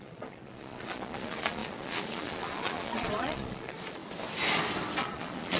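Bottle-fed kid goat sucking at a rubber bottle nipple: irregular short wet clicks and smacks, with a louder rush of rustling noise near the end.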